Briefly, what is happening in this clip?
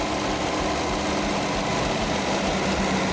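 Classic Lada four-cylinder engine idling steadily on a makeshift single-injector fuel injection system, getting gradually a little louder as its idle is adjusted at the throttle body.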